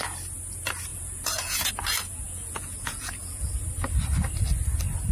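Steel spoon clinking and scraping against a stainless steel bowl while ladling fish curry, a scatter of sharp clicks with the loudest cluster about one and a half seconds in, over a faint steady hiss.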